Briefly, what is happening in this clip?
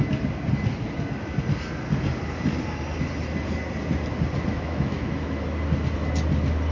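Garib Rath Express coaches running past close by, wheels clattering rapidly over the rail joints.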